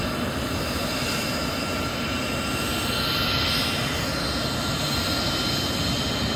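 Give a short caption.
Jet trainer's turbine engine starting up.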